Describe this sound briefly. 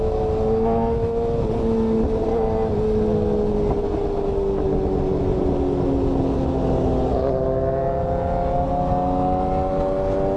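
Sport motorcycle engine at highway speed, its pitch climbing and sinking with the throttle.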